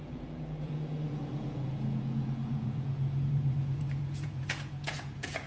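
A low steady hum that swells and then fades, with a few short clicks of tarot cards being handled near the end.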